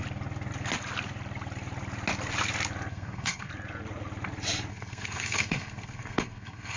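Sharp wooden knocks, seven at uneven intervals of about a second, with a longer gap in the middle: a wooden club striking a hooked yellowfin tuna held alongside the boat's outrigger. A steady low hum and lapping water run underneath.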